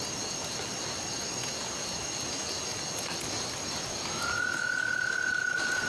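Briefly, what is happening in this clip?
Night ambience of insects chirping steadily at a high pitch, with a few faint ticks.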